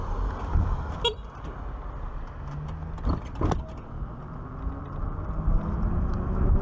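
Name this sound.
electric motorcycle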